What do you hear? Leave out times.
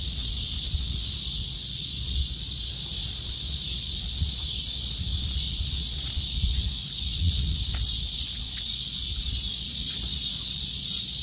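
Steady high-pitched insect chorus droning without a break, with a low uneven rumble underneath.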